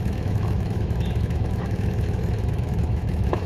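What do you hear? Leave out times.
A steady low hum like a running motor, with a few light knocks and scrapes from a plastic mixing bowl as chocolate cake batter is emptied into a cake pan.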